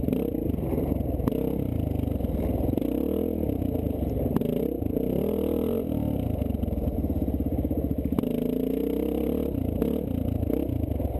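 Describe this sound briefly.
Dirt bike engine running close up, its pitch rising and falling as the throttle is opened and closed over a rough, rocky trail, with rattling and knocks from the bike.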